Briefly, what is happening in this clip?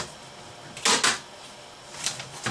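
Plastic casing of an ASUS K53S laptop being pried apart with a plastic pry tool.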